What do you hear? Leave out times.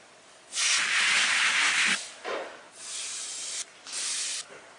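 Four bursts of loud hissing.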